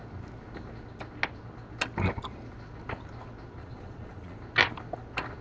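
Closed-mouth chewing of a mouthful of whole lemon with its peel: scattered wet clicks and smacks, about half a dozen, the loudest about two seconds in and again about four and a half seconds in.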